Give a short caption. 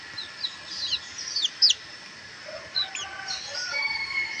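Black bantam chicks peeping in many short, high chirps.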